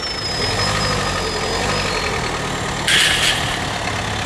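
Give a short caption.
Car engines running and idling at a closed level crossing.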